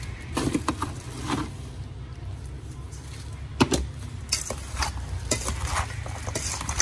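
Mixing sounds from a stainless steel bowl: a spoon clinks and scrapes as chopped fruit is tossed with seasoning, and a plastic container lid is handled. There are scattered clicks, one sharp knock about three and a half seconds in, and a steady low rumble underneath.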